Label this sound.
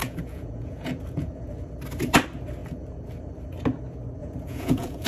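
knife chopping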